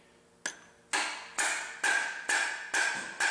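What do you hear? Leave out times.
Dead blow hammer tapping an oil pump down onto a Ford 408W stroker block: a single knock.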